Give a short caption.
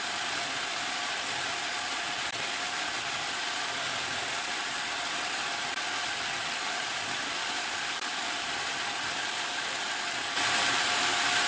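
Homemade electric coconut grater running: the motor-driven grating blade spins and rasps against a half coconut pressed onto it, a steady whirring with a grinding rasp.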